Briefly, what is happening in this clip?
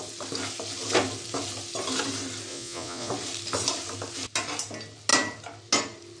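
Mutton frying in a metal kadai, sizzling, while a slotted metal spatula stirs and scrapes the pieces around the pan.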